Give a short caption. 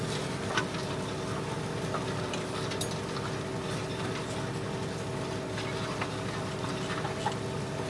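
Tractor engine running steadily under load, heard from inside the cab, as it pulls a reversible plough through the soil; a steady hum with a few light clicks.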